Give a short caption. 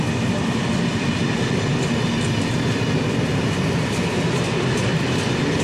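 A rake of SNCF Corail Intercités passenger coaches rolling past at speed.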